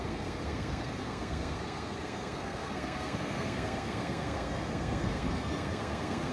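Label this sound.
ocean surf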